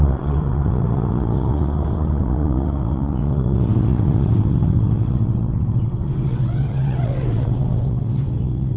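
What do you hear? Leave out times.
A motor vehicle's engine running nearby.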